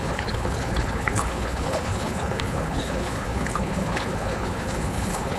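Fingers mixing cooked rice on a banana leaf, making faint scattered ticks and soft rustles over a steady low background rumble.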